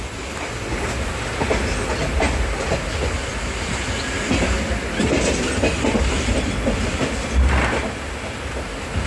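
Passenger train running on the rails: a steady low rumble with scattered clacks of wheels over rail joints, and a heavier thump near the end.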